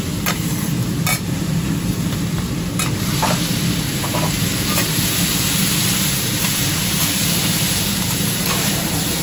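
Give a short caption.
Hiroshima-style okonomiyaki and noodles frying on a steel teppan griddle with a steady sizzle.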